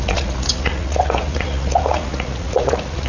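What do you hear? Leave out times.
Close-miked wet mouth sounds: soft clicks and squishes of chewing and swallowing donut.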